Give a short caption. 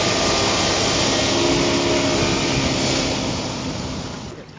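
Outboard motor of a small boat running at speed, with rushing wind and water.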